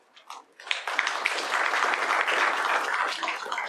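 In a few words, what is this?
applause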